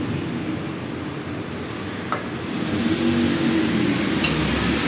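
Steady background whir of a fan or similar machine in a room, growing a little louder about two and a half seconds in, with two faint light clicks.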